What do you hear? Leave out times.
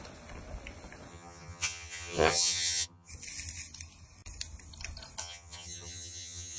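Food sizzling on a hot grill.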